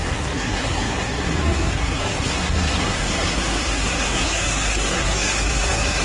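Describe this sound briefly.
Traxxas TRX4M 1/18-scale RC crawler driving slowly through shallow wet mud: a steady wet, trickling wash from the tyres churning the mud and water, with a faint high whine that comes and goes.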